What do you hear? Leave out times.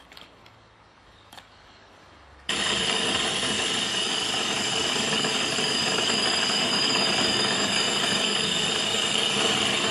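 Cordless drill driving a Malco Turboshear FC shear attachment, cutting through a fibre cement sheet: a steady whine with several high tones.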